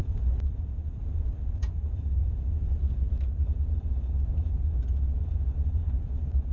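Vehicle driving on a gravel dirt road, heard from inside the cabin: a steady low rumble of tyres and engine, with a few light ticks, the clearest about one and a half seconds in.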